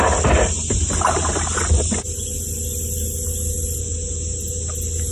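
Rustling and a few sharp clicks of fishing line and tackle being handled, then a steady high drone of summer insects, with a faint steady hum under it after a cut.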